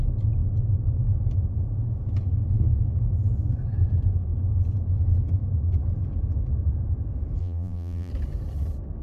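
Steady low drone of a car's engine and tyres heard from inside the cabin as it rolls slowly through a parking lot. A few faint clicks are heard, and a brief hiss comes near the end.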